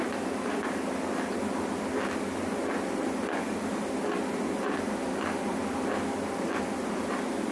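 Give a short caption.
Dry clay being chewed close to a microphone.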